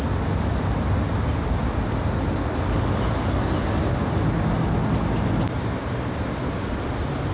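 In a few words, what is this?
jet engine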